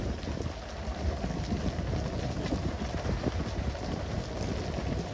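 Steady rush of water spray and splashing sea at the stern of a fishing boat, over the low rumble of the boat's engine.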